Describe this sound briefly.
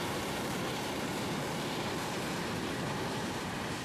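Boeing 737-800's CFM56 jet engines spooling up for takeoff.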